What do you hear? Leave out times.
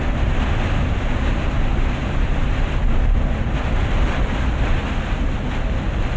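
Cabin noise of a camper van driving on a wet road in rain: steady engine drone and tyre hiss.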